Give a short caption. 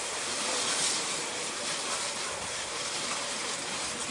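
Tobu 100 series Spacia electric express train passing close by.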